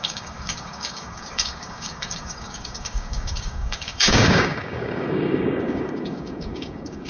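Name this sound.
flintlock pistol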